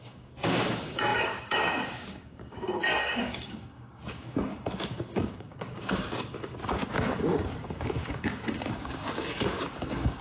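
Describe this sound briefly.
Cardboard boxes of Villeroy & Boch porcelain Christmas plates being handled, slid and set down on a table: repeated knocks and scrapes of cardboard, with the dishes inside clinking a few times.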